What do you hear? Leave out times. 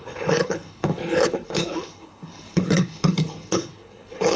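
Cloth being handled and cut with scissors: irregular rustling and rubbing of fabric with short snips and clicks.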